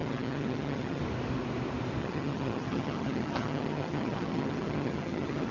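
Walk-in freezer evaporator fans running steadily: a constant whir of moving air over a low hum, with one faint tick about halfway through.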